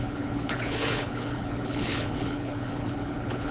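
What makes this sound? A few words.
potting mix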